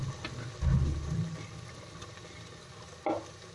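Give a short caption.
Cooked rice being pushed from a plate into a pot of stir-fried vegetables and stirred in.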